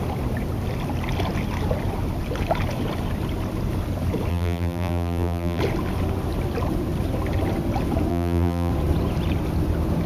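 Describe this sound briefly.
Water lapping and splashing in short irregular bursts over a low steady boat-engine rumble, with some wind on the microphone.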